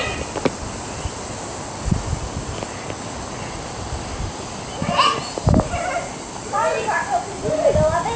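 Young children's high-pitched wordless calls and squeals, mostly in the second half, over a steady faint hiss. There are two low thumps, one about two seconds in and one near the middle.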